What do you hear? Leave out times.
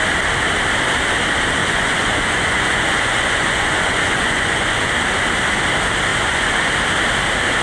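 Loud, steady roar of a whitewater rapid, river water pouring over and around boulders, unbroken throughout.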